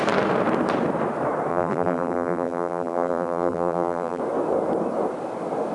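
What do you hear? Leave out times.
Thunder rumbling on and on in a thunderstorm, rising and falling in loudness.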